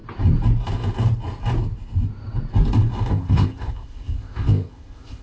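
Wood chisel paring shavings off the end of a pine board: a run of short scraping strokes, with a brief pause before the last one.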